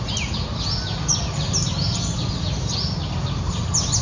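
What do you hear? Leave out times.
Small birds chirping in the background.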